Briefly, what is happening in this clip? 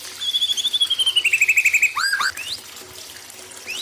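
Songbirds calling over a steady sound of running water.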